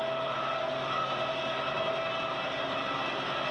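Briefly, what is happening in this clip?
Electric drive of a phased-array weather radar turning its rotating top, which carries about 20 tons.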